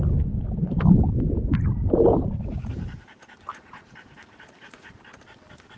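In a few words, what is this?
dog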